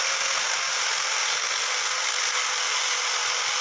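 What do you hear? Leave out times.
Electric angle grinder with a yellow disc running continuously against a small metal silencer part, a steady motor whine over harsh grinding noise.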